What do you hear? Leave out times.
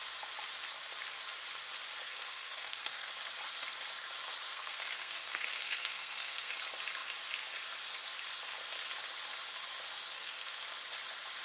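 Unsmoked back bacon rashers sizzling in a carbon steel frying pan: a steady hiss dotted with fine spitting crackles.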